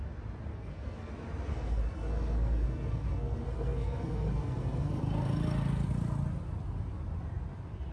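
A motorcycle engine passing close by, growing louder to a peak about five and a half seconds in and then fading, over street traffic noise.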